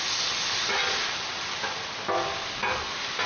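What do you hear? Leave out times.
Steak pieces sizzling on a Blackstone flat-top griddle, with several short scrapes of a metal spatula on the steel top as the meat is stirred.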